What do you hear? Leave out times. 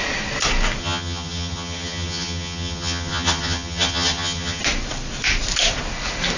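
Scattered light clicks and taps with soft rustling, the handling noise of hands wrapping and pressing handlebar tape onto a road bike's drop bars.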